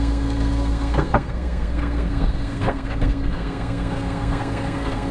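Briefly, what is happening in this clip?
Cat 307 excavator's diesel engine running steadily.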